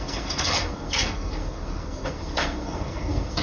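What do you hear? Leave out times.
English bulldog chewing a snack, making short, sharp crunching and smacking clicks.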